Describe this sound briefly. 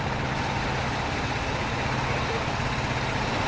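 Heavy engines idling steadily: a low, even hum with a light hiss over it, and no sudden sounds.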